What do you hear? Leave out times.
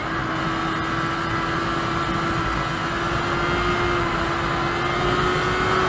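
Honda CBR600RR inline-four engine running at high revs through a string of corners.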